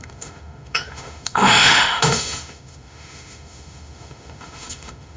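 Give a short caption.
Drinking from a large insulated drink jug: mouth and swallowing noises, with small clicks and knocks as the jug is handled.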